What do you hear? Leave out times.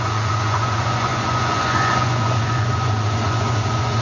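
EMD WDP4D diesel-electric locomotive's two-stroke V16 engine running as it approaches.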